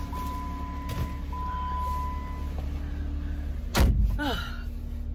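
Car engine idling just after a cold start, which sounds rough after the car has sat unused for days in frost, with a steady high warning tone that stops about two and a half seconds in. About three and a half seconds in, the car door slams shut with one loud thud.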